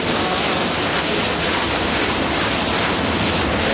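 Underground stream rushing steadily over rocks in a cave.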